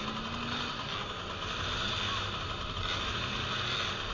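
Several small two-stroke moped engines running together in a steady, rattly buzz, with crowd voices mixed in.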